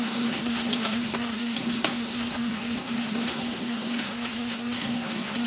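Almond-meal-breaded trout fillet shallow-frying in hot oil in a skillet: steady sizzling with scattered small crackles and pops, over a steady low hum.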